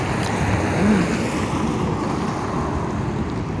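Steady rushing outdoor noise of a wet city street, swelling slightly about a second in and then easing.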